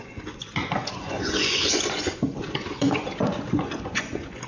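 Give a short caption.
Eating sounds: spoons and chopsticks clinking irregularly against bowls and a pot, with wet slurping of kimchi stew between the clinks.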